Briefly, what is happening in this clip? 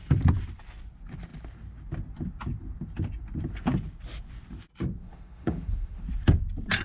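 Ratchet wrench clicking and knocking as the bolts of a Toyota Tacoma's rear seat bracket are loosened and pulled out, with metal clinks of tools and bolts.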